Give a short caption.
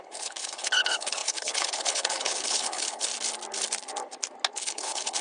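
Plastic wrappers of individually packed mochi crinkling and rustling as they are picked up, shuffled and laid out by hand to be counted, a dense run of crackles throughout.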